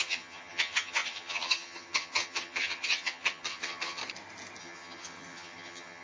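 Foil seasoning sachet crinkling and crackling as it is shaken over a cup of instant ramen, a quick irregular run of sharp crackles that stops about four seconds in.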